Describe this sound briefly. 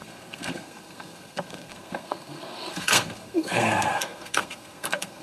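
Scattered small clicks and taps of tools and small metal parts being handled on an old tape recorder's chassis during disassembly.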